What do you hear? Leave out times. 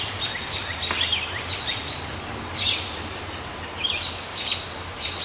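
Songbirds chirping and calling.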